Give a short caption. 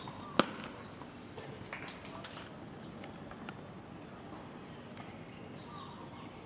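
Tennis ball struck by rackets and bouncing on the hard court in a short rally.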